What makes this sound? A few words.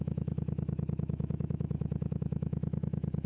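ATV engine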